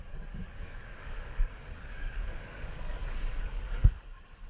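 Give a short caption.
Water rushing down a fiberglass water slide beneath a sliding rider, heard as a steady wash of water and wind noise on a ride-along camera. Two knocks stand out.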